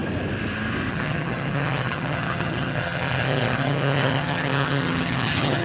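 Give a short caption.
Engine of a modified off-road 4x4 revving hard as it takes a run-up through swamp mud, the revs rising and falling under load.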